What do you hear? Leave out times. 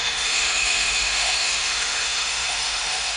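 DEWALT Atomic 20V MAX 4-1/2-inch brushless cordless circular saw (DCS571B) running steadily under load as its blade cuts through an old treated 2x4 at full depth.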